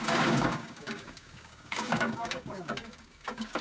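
A person's voice talking, with a few knocks and clatters in between.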